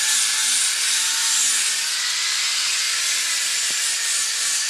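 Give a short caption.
Angle grinder with a grinding disc sharpening the edge of a steel cleaver blade: a steady, harsh grinding hiss over the motor's whine. The whine wavers slightly in pitch as the blade is pressed onto the disc.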